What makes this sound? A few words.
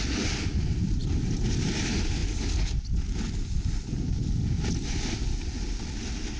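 wind noise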